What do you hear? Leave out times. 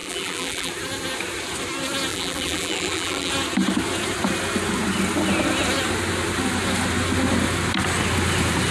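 Honeybees buzzing on the open frames of a nuc hive, a steady hum.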